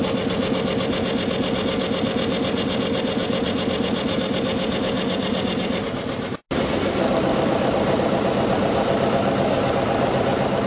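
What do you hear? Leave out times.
Large reciprocating gas compressor running: a loud, steady mechanical clatter with a fast, even beat.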